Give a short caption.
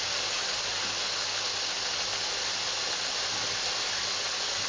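Beef seekh kebabs shallow-frying in a karahi of oil: a steady sizzle of bubbling oil, with a faint low hum beneath it.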